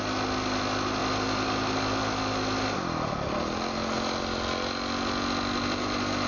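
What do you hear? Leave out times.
Coleman CT200U-EX minibike's single-cylinder four-stroke engine pulling the bike along through its torque converter, geared to 6.66:1 with a 9-tooth jackshaft and 60-tooth rear sprocket.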